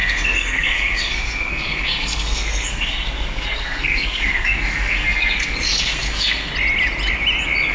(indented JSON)
{
  "title": "Brno, Lužánky - park ambience",
  "date": "2021-04-14 04:30:00",
  "description": "04:30 Brno, Lužánky park\nSoundscapes of the Anthropocene\n(remote microphone: AOM5024/ IQAudio/ RasPi2)",
  "latitude": "49.20",
  "longitude": "16.61",
  "altitude": "213",
  "timezone": "Europe/Prague"
}